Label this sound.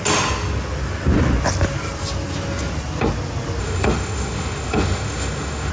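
hand tools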